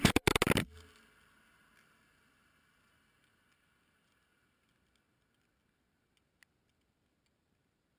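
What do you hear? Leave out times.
A car passing close by.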